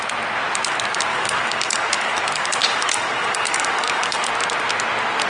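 Wood campfire crackling: a steady hiss with frequent sharp, irregular pops and snaps as a log burns.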